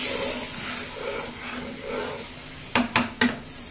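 Mustard-paste curry with potatoes sizzling softly in a nonstick pan, the water just added, as it is stirred with a spatula. About three seconds in the spatula knocks against the pan three times in quick succession, and once more near the end.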